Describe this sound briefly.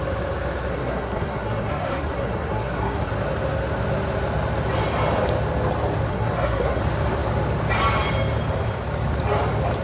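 Train running on the tracks: a steady mechanical rumble of engines and rolling wheels.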